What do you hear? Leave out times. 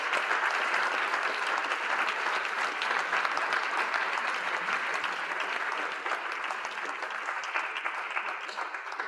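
Audience applauding.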